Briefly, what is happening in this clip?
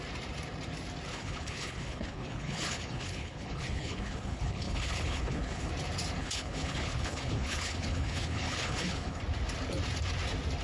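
Low steady outdoor background rumble with a few scattered light clicks and taps from utensils and food containers being handled on a table.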